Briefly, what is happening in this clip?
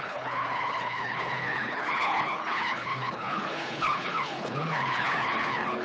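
Car tyres squealing again and again over a running engine, with a crowd shouting and screaming.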